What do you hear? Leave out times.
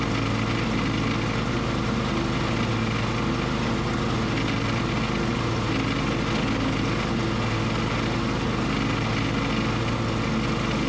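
Cub Cadet XT1 ST54 riding lawn mower running steadily while mowing tall, thick grass and weeds.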